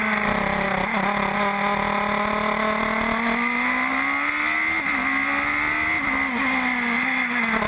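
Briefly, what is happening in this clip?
Radical SR4 sports-racing car's engine at racing speed, heard from on board: its pitch repeatedly climbs and drops through gear changes and corners.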